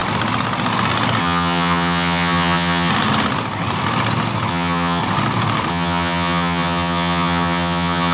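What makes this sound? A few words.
pulling tractor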